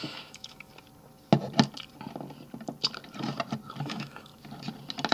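Hard plastic toy-robot parts clicking and tapping as a hand handles the combined Transformers figure, with two sharper clicks about a second in, then a run of small clicks.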